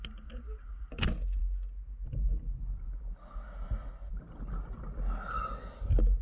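Underwater audio of a roller speargun being fired: a single sharp click about a second in, over a steady low rumble of water on the camera housing. Later come spells of hissing bubble noise and some heavy low thumps near the end.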